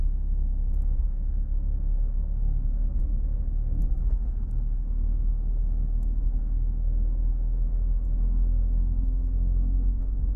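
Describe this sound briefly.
Daihatsu Copen under way: a heavy, steady low rumble of road and wind noise, with the engine's note slowly rising and falling as the car changes speed, and a few brief knocks.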